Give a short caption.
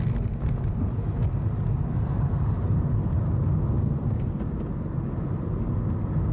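Car driving slowly along a rough, cracked and patched single-track road: a steady low engine and tyre rumble.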